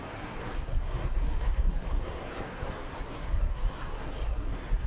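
Outdoor street ambience dominated by a heavy, steady low rumble, with a noisy hiss above it and no clear single event.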